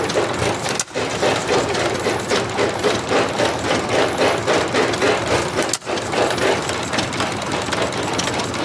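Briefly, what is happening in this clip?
Old stationary engines running with a fast, regular beat.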